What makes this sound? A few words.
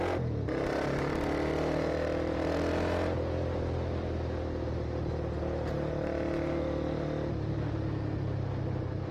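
motorcycle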